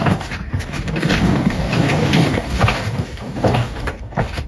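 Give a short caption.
A hiker's footsteps on a trail.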